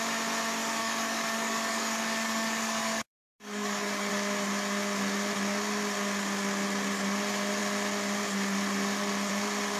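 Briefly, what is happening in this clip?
Small electric spice blender's motor running steadily at a constant pitch, grinding chopped spice ingredients into a paste.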